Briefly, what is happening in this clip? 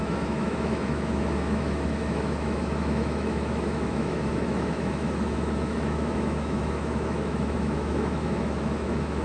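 A 2007 Bard 3-ton wall-mounted heat pump running steadily in heat mode: a low compressor hum under the even rush of its fan.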